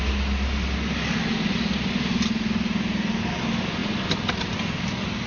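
Motorbike engine running close by amid street traffic, a steady hum at first, then a pulsing drone. A few light clicks come about two and four seconds in.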